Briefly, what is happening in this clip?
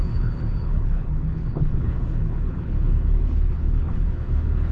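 Iveco lorry's diesel engine running and the truck rumbling along at low speed, heard from inside the cab.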